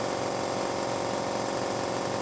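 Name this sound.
air compressor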